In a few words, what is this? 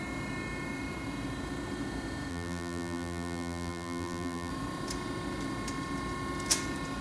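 baler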